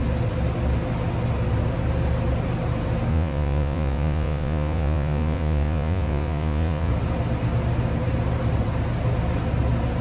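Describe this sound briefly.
Steady low mechanical hum with a faint steady higher tone over it, unchanging throughout.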